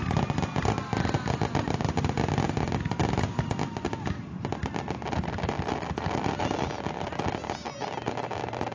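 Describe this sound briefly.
Fireworks display.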